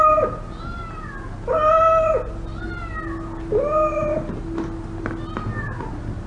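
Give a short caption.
Domestic cat meowing over and over.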